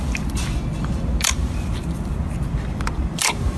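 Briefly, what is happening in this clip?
Clear slime being pressed and squeezed by hand: a string of sharp clicks and pops from trapped air.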